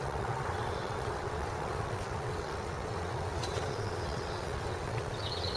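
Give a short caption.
Outdoor background: a steady low rumble of distant traffic.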